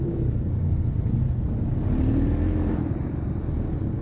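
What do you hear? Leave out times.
ATV engine running on a trail ride, its pitch rising and falling several times as it revs up and down, with wind rumbling on the microphone.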